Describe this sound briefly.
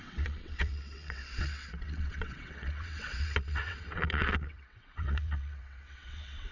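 Muffled underwater rumble heard through a GoPro's housing, with irregular short hissing and bubbling bursts from a scuba diver's gear and scattered small clicks.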